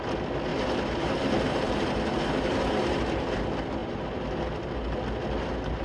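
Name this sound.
rain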